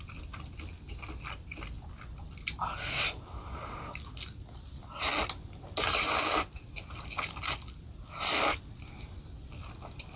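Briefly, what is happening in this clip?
A person slurping and chewing spicy instant noodles, miked close: about a dozen short, noisy slurps with quieter wet chewing between them.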